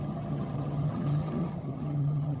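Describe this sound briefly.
Ferrari V8 idling while still cold after a start from three months of sitting, blipped several times so the revs rise and fall briefly.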